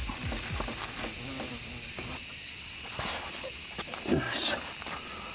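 Steady, shrill chorus of summer insects, with crinkling plastic wrap and light clicks and knocks as a wrapped package is handled and set into a styrofoam box.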